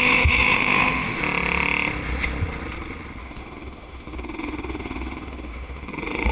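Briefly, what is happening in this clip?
Dirt bike engine revving up and down as it is ridden along a rough woodland trail, with occasional short knocks and thumps.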